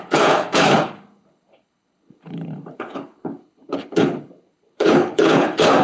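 A wrench loosening the fuel tank's 13 mm mounting bolts: a series of short, sharp mechanical bursts. Three come close together near the start, a softer cluster follows in the middle, and five more come toward the end.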